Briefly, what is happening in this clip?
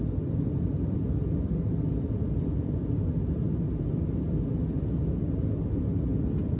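Steady low rumble of cabin noise inside an Embraer E175 airliner climbing after takeoff: its two GE CF34-8E turbofan engines at climb power, mixed with the rush of air over the fuselage.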